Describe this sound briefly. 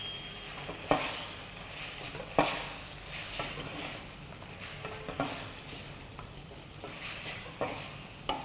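Metal spatula stirring and scraping chicken lollipops in a thick chilli masala in a wok, over a steady sizzle.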